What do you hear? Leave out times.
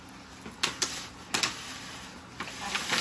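Gift packaging being handled: a few short knocks and clicks.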